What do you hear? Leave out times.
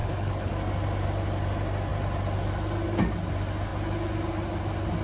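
Bobcat T300 compact track loader's 81 hp Kubota diesel engine idling steadily.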